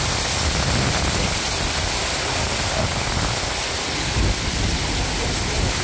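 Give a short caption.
Heavy rain falling steadily, with rumbles of thunder.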